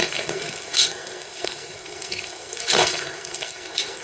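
A kitchen knife cutting and scraping through a crisp, toasted rice crust on a plastic chopping board. There are sharp knocks about a second in and about three seconds in, the second one the loudest, and a smaller one near the end.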